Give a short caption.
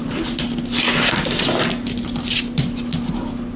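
A capuchin monkey handling a ballpoint pen on paper at a table.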